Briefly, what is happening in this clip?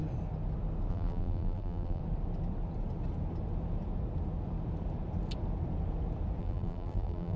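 Steady low rumble of a car's engine and tyres on the road, heard inside the moving car's cabin.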